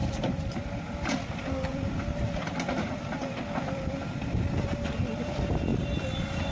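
JCB 3DX backhoe loader's diesel engine running under load with a steady whine as the backhoe digs out a tree stump. Sharp knocks of the bucket striking stones and roots sound through it, the loudest about a second in.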